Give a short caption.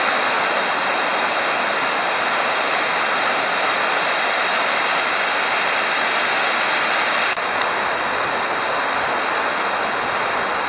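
Ocean surf breaking on a sandy beach.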